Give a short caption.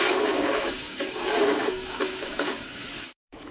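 Metal spoon scraping and clinking against a kadai while stirring thick masala paste as it fries.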